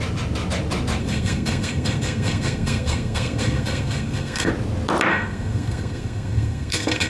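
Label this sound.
cardboard scraping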